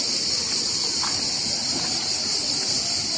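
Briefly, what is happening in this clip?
Cicadas chirring in a steady, high-pitched chorus without a break.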